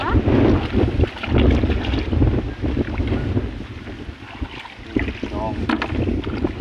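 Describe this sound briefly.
Water sloshing and splashing as people wade and move through shallow, muddy paddy water among rice plants, with wind rumbling on the microphone.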